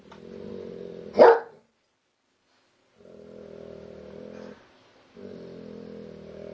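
A dog growling in three long low stretches, with one sharp bark about a second in.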